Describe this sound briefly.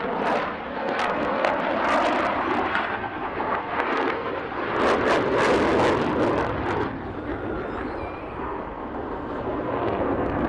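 F-16 Fighting Falcon single-engine fighter jet flying a display.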